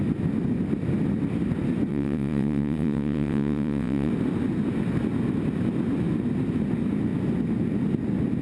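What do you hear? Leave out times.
Twin-engine RC model airplane in flight, heard from a camera mounted on the airframe: both propellers and motors run at a steady cruise under a loud, even rush of wind and prop noise, with a faint high whine.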